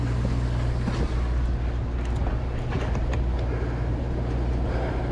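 Sportfishing boat's engine running with a steady low hum, over a constant wash of water and wind noise, with a few faint clicks partway through.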